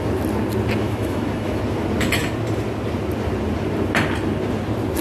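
A few light clinks and knocks of kitchen dishes and utensils, the sharpest about four seconds in, over a faint steady hum.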